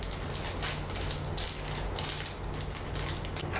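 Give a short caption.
Clear plastic wrapping crinkling and crackling as it is handled and crumpled, a dense run of small clicks, over a steady low hum.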